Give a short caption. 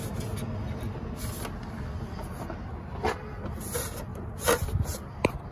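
Range Rover L322's V8 engine idling steadily just after a cold start, heard from the open engine bay.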